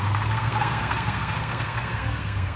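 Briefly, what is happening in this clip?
Diesel engine of heavy earthmoving machinery running steadily, with its low hum shifting slightly in pitch.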